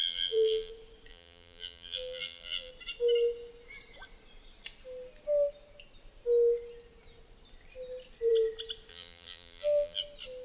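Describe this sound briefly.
Wild animal chorus.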